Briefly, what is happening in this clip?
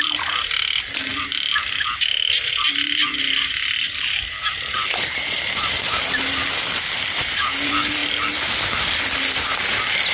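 Frogs calling in a wet-season chorus.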